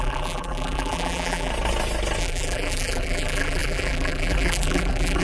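An SUV's engine running slowly, growing louder near the end as it comes close on a rough boulder track.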